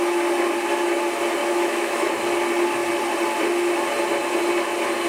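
Belt grinder running at a steady speed while a small steel scabbard fitting is ground against its small-wheel attachment: a constant motor tone under an even grinding hiss.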